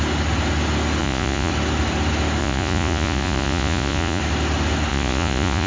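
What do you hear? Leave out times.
Genie S-85 telescopic boom lift's engine running steadily.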